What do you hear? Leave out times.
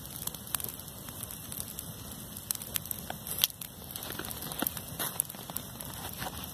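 Dry grass burning.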